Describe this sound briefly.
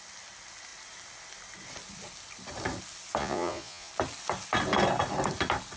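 Eggs frying with vegetables in a pan, sizzling faintly, while a wooden spatula scrapes and knocks against the pan as they are broken up and scrambled.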